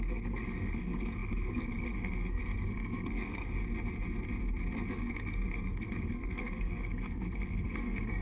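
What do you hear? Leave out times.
Narrow-gauge train running along the track, a steady, even rumble from the locomotive and its wheels, heard through a camera mounted on the front of the locomotive.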